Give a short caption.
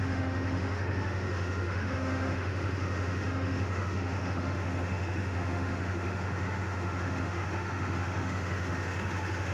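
John Deere 5078E tractor's three-cylinder turbo diesel running while pulling a disc harrow through the soil.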